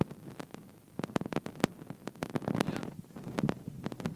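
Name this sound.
tapping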